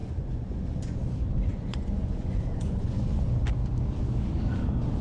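Wind buffeting the camera microphone as a steady low rumble, with a few sharp clicks.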